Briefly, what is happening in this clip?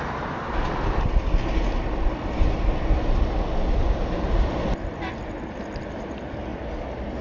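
Traffic and wind noise heard from a bicycle riding along a highway beside heavy trucks.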